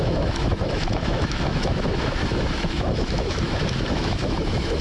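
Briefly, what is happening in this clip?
Steady rush of wind on the microphone and tyre noise while a mountain bike is ridden along a gravel forest road, with a faint steady hum underneath.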